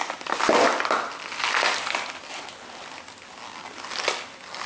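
A whole red bell pepper crushed under a Lowa hiking boot. It cracks open loudest just under a second in, and several smaller crunches follow as the boot presses and grinds it flat.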